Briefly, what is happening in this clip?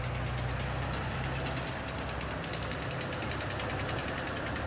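A tank's engine running loud as the tracked vehicle drives slowly past.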